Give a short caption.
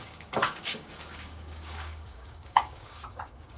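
Light knocks, rattles and rustling as a wire-mesh pen and a straw nest box are handled.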